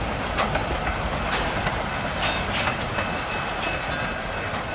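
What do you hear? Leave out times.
Diesel freight locomotive air horn sounding the grade-crossing signal, long, long, short, long, as the locomotives pass close by with their engines running. After the last blast, the freight cars roll past, with steady wheel noise and scattered clicks of wheels over the rail joints.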